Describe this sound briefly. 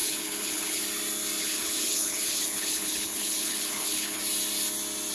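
Pressure washer running steadily: the motor and pump hum under the hiss of the water jet spraying onto a carpet mat.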